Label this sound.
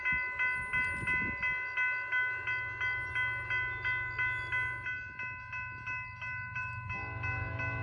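crossing bell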